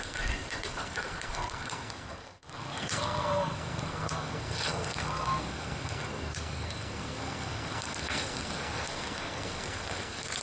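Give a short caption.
Meat grilling on a wire rack over a fire: scattered sharp clicks and crackles from the fire and the metal tongs, with birds chirping and chickens clucking faintly in the background.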